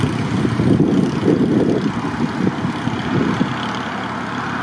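A vehicle engine running at a low, steady idle, heard under wind buffeting the microphone.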